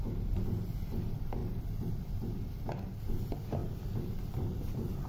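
Minced mutton frying in a steel pot while a wooden spatula stirs it, scraping and knocking against the pot many times over a steady hiss.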